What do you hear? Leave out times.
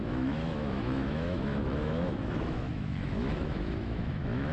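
Motocross bike engines racing, the pitch rising and falling with the throttle, over a heavy rumble of wind on the microphone.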